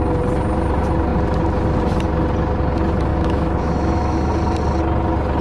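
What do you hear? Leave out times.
City bus engine running, heard from inside the bus: a steady drone with a few held tones over a low rumble.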